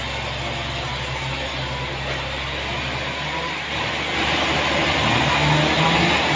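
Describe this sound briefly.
Large band sawmill running steadily without cutting, a low machine hum.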